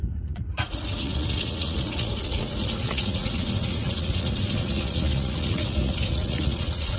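Water from a Rule Tournament Series 800 gph livewell pump pouring out of its outlet fitting and splashing into the livewell tank, starting suddenly about half a second in and then running steadily. The stream is weak, not enough pressure for a deck washdown.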